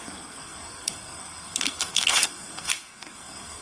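Small metal clicks and taps of a Zastava M57 pistol's slide, barrel and a cartridge being handled: a single click about a second in, a quick run of clicks around two seconds, and one more shortly after. Insects trill steadily in the background.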